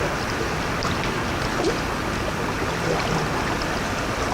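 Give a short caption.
Steady rushing of a small river running.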